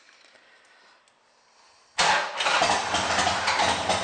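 2005 Harley-Davidson Sportster 1200 Custom's air-cooled V-twin firing up through an aftermarket exhaust about two seconds in, after a faint quiet start, then running loudly at idle.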